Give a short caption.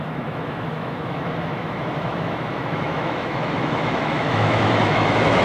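Electric-locomotive-hauled JR Freight container train crossing a steel girder railway bridge.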